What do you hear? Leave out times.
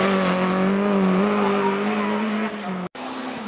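Rally car engines held at high revs while the cars slide sideways through snowy corners, the note wavering slightly under throttle.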